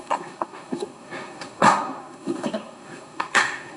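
Plastic blender jar and bowls being handled and set down on a kitchen countertop: a series of light clicks and knocks, with two sharper knocks about two and three and a half seconds in.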